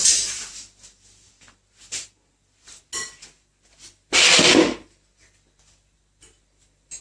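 A cat chasing a small ball over a tiled floor: scattered light knocks and clicks, with two short rushes of scuffling noise, one at the start and a louder one about halfway through.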